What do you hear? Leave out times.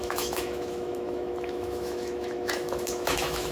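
Handling of a sealed cardboard laptop box.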